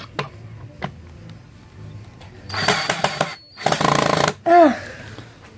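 Ryobi 18V cordless drill running in two short bursts, about three and four seconds in, as it drives into a wooden frame board.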